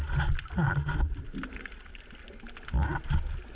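Snorkeler's breathing through a snorkel, heard muffled through an underwater camera housing along with water rushing past it. It comes in short bursts of rushing noise: at the start, about a second in, and again about three seconds in.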